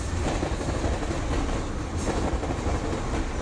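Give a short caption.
Freight train of black tank cars rolling past close by, steel wheels clattering rhythmically as they cross the rail joints and the crossing diamond.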